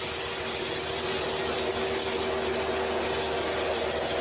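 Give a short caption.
Small motor of a miniature home-made flour mill running steadily, belt-driving the grinder as it mills wheat into flour. It makes an even mechanical whirr with a steady whine, and the whine grows stronger.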